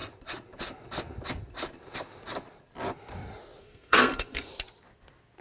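Black plastic threaded drain adapter being screwed by hand onto a 3-inch cleanout, the plastic threads grating in short strokes about three a second as it is turned tight, with one louder scrape about three and a half seconds in.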